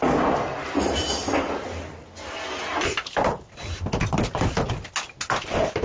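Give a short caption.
Interior demolition work.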